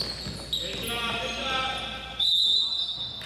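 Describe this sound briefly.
Basketball bouncing on a hardwood gym floor in a large echoing hall.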